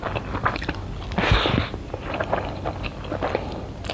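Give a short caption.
Close-up chewing of mouthfuls of spiced rice and mutton curry eaten by hand: irregular clicks and crunches.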